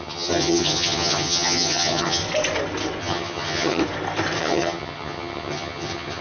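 Watery sloshing and splashing in a plastic bucket of thin, runny self-levelling compound mix, lasting about four seconds and dying down near the end.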